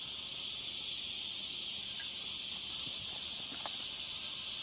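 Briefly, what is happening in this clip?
Steady, high-pitched insect chorus droning without a break.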